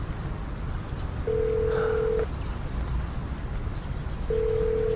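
Telephone ringback tone: two steady single-pitch beeps, each about a second long and about three seconds apart. It is the sound of the call ringing at the other end, not yet answered.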